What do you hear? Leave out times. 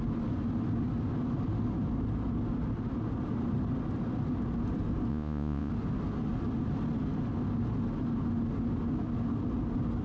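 A car driving at a steady cruising speed: an even engine hum with road and tyre rumble, unchanging throughout.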